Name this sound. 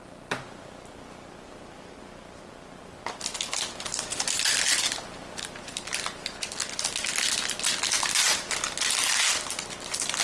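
foil wrapper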